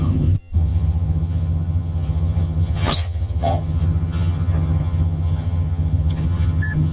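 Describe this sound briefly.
Two golf driver strikes, the clubhead cracking into the ball on full-speed long-drive swings.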